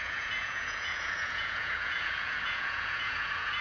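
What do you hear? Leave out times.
HO scale model freight trains rolling past on adjacent tracks: a steady rushing clatter of small metal wheels on the rails.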